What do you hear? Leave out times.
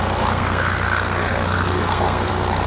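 Turbocharged Lycoming piston engine of a light aircraft running steadily with its propeller turning.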